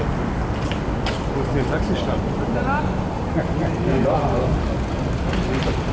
Berlin: Vermessungspunkt Maybachufer / Bürknerstraße - Klangvermessung Kreuzkölln ::: 20.08.2010 ::: 01:21